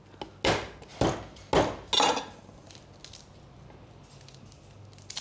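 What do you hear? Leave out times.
Garlic cloves being peeled by hand, their papery skins crackling and tearing in small faint bursts.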